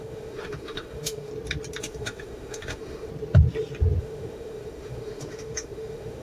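Scattered light clicks and ticks of hands handling a plastic resin mold, then a dull thump about three seconds in, with a softer one just after, as a spray bottle is set down on the work table. A faint steady hum runs underneath.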